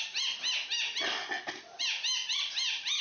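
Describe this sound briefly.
Rose-ringed parakeet mimicking a puppy's whimpering yelps.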